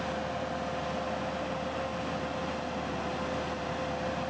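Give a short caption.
Knox Kershaw KTC1200 tie crane's engine running steadily as the machine travels on the track, with a steady high whine over the engine noise.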